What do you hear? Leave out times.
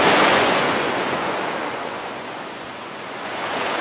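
Ocean surf breaking and washing on the shore, swelling and fading in about five surges.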